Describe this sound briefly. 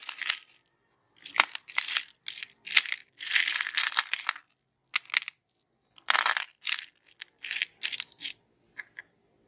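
Candy wrappers crinkling in short bursts as wrapped hard candies are unwrapped, with light clicks of candies landing on a ceramic plate.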